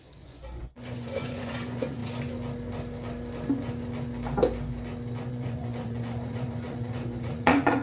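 Tap water running steadily into the sink and an aluminium pan, with a steady hum in the pipes, starting about half a second in. A few sharp knocks of the pan come through.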